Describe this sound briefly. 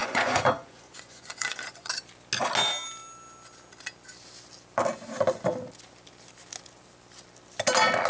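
Small parts of a scale model Ferrari F40 being handled and pulled apart by gloved hands: scattered sharp clicks, clinks and taps, some in quick clusters, with quiet gaps between.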